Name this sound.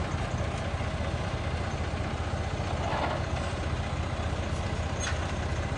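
tractor engine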